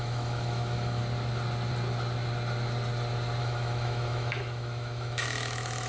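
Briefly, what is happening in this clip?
Large wood jointer-planer running with a steady hum while a wooden beam is fed across its cutterhead in about five passes, each pass adding a loud cutting noise that stops as the board clears.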